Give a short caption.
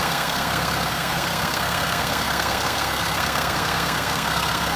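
1993 GMC TopKick diesel truck engine idling steadily while it drives the hydraulic hoist that lifts the dump bed.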